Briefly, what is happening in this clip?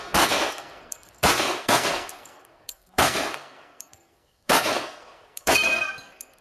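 Pistol shots fired in quick pairs and short strings.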